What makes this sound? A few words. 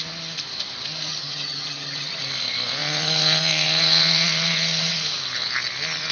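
RC boat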